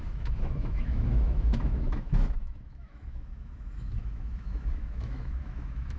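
Land Rover LR3 crawling slowly over trail rocks, its engine a low, steady rumble with the body and suspension knocking on the rocks. The hardest knock, about two seconds in, is a bump at the back of the truck.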